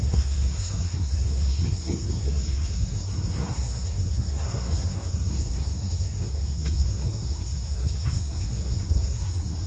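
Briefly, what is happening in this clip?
Steady high-pitched buzz of an insect chorus, held on two pitches without a break, over a low rumble and a few faint clicks.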